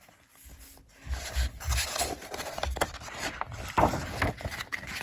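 Pages of a hardcover picture book being handled and turned: low rustling and rubbing of paper and hands, with two sharp paper snaps about four seconds in.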